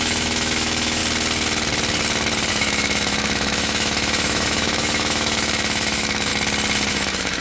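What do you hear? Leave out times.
Walk-behind lawn mower's small single-cylinder engine running steadily on gasoline vapor drawn through a hose from a sock-stuffed jar, with a rapid pounding exhaust beat.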